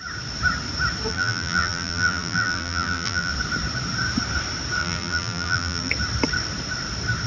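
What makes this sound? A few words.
forest ambience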